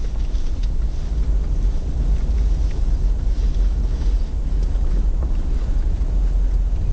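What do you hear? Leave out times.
Fourth-generation Toyota 4Runner with its 4.7-litre V8 driving on an off-road trail: a steady low rumble.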